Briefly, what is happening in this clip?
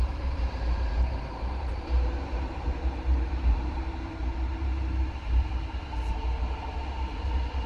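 MAX light rail train running along the track at speed: a steady, even rumble of wheels on rail and traction equipment.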